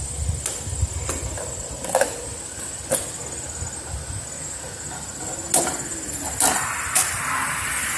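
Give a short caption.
A handful of sharp, isolated metallic clicks from hand tools, lineman's pliers and wire strippers, being handled while wires are worked at an outlet box.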